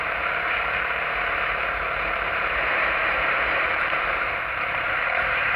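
SYM XS125-K 125 cc single-cylinder motorcycle being ridden slowly, its engine running under a steady rush of wind on the camera's built-in microphone. A brief louder sound comes near the end.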